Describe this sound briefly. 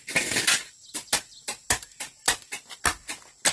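Hand hoes chopping into and scraping dry, stony earth.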